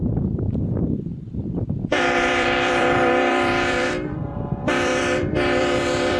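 Homemade multi-trumpet, train-style air horn set blown from a compressed-air tank, sounding a loud chord of several steady notes. One blast of about two seconds is followed by two shorter blasts in quick succession.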